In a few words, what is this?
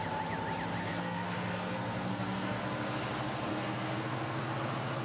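siren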